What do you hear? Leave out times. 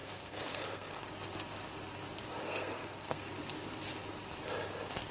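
Slices of toast bread frying in oil in a pan: a faint, steady sizzle, with a couple of sharp clicks as a fork turns the slices.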